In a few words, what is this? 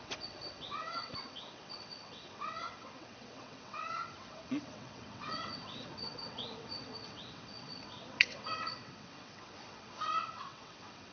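chicken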